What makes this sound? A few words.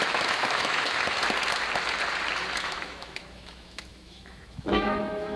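applause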